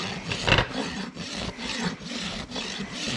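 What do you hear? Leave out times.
Hoof rasp filing the edge of a horse's hoof wall in repeated strokes, rounding off and evening the toe.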